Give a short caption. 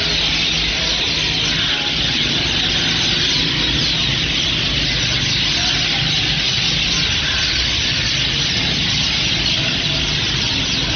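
Steady outdoor street ambience: an even hiss over a low rumble.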